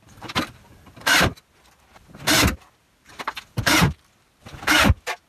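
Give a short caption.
Drywall framing work with plasterboard and metal stud profiles.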